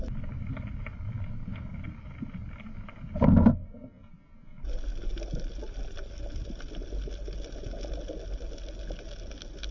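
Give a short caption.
Underwater water noise heard through an action-camera housing during a night spearfishing dive, a steady wash with scattered small clicks and knocks.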